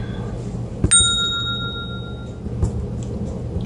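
A single bell ding: a sharp strike about a second in, ringing out with a few clear tones that fade over about a second and a half.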